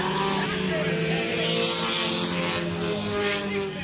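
Pure stock race car engines running at speed as several cars lap a paved short-track oval. It is a steady mix of engine notes whose pitch drifts slowly.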